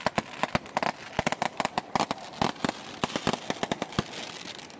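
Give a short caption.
Aerial fireworks display: shells bursting in rapid, near-continuous volleys of sharp bangs and crackling, with a few brief lulls.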